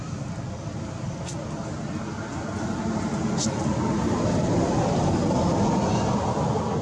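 A road vehicle passing: a low rumble that swells to its loudest about four and a half to five and a half seconds in and then eases off, with two faint clicks earlier on.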